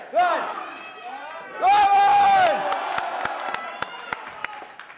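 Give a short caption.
A small wrestling crowd shouting and cheering.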